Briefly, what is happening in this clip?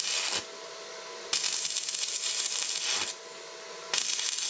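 Stick welding with a compact SUZUKID WELD-ON140 arc welder.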